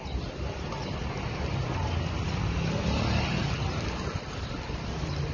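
A motor vehicle's engine running with a low rumble, swelling to its loudest about halfway through and then easing.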